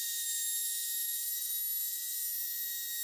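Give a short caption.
Compact trim router (Ridgid R2401) running at full speed with a steady high whine as it trims the edge of a guitar neck blank.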